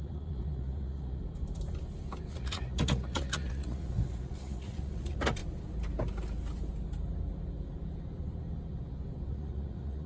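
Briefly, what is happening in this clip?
Steady low rumble heard from inside a car's cabin while it sits in an automatic car wash bay.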